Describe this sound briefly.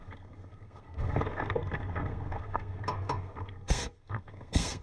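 Hot air balloon basket touching down and dragging across a mown field.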